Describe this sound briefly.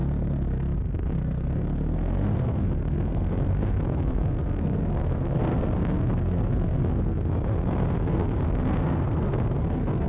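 Kawasaki KX250F's four-stroke single-cylinder motocross engine, loud and close.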